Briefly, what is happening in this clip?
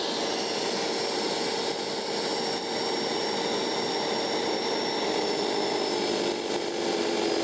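Graco Magnum Project Plus airless paint sprayer's electric motor and piston pump running in prime, drawing paint up the suction tube and out the drain tube.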